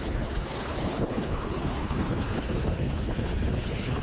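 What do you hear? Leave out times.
Wind buffeting the microphone over the steady wash of surf breaking on a beach.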